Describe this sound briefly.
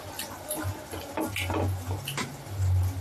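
Close-up eating sounds of pork hock and bone marrow eaten by hand: irregular wet lip smacks, chewing and sucking clicks, with a low hum that comes and goes.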